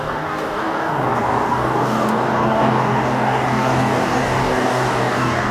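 Road traffic: a car engine running on the street, a steady hum and rumble that grows a little louder about one and a half seconds in.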